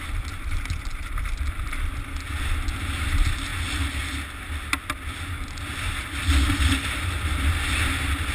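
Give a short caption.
Wind buffeting a mountain bike's GoPro microphone while the tyres roll and rattle over a rocky stone trail, with a few sharp knocks along the way.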